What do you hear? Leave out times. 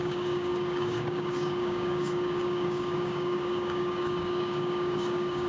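Airbus A321 cabin noise while taxiing: the jet engines at idle give a steady hum with a steady whine on top, heard from inside the cabin over the wing.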